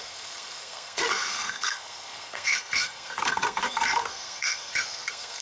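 A metal fork clinks and scrapes against an aluminium frying pan as anchovies are mashed into the hot oil: a string of sharp, irregular knocks over a low steady hiss.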